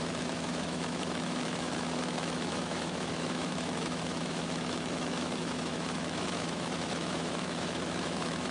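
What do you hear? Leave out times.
Cessna 152's Lycoming O-235 four-cylinder engine and propeller droning steadily in flight, heard from inside the cabin with an even wash of air noise.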